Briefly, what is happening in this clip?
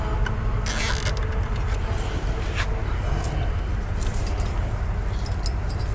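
Scattered light clicks, rattles and rustles of hands handling loose wiring and plastic parts in an SUV's front end, over a low steady hum.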